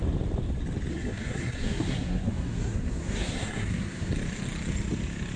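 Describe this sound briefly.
Strong wind buffeting the microphone in a dense, fluttering low rumble.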